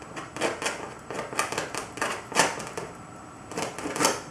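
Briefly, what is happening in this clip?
Palette knife tapping and scraping acrylic paint onto canvas: irregular sharp taps and short scrapes, coming in quick bunches with pauses between.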